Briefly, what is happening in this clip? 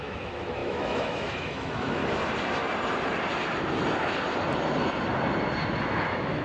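Four CFM56 turbofans of an Airbus A340-300 at takeoff thrust as the airliner lifts off and climbs away.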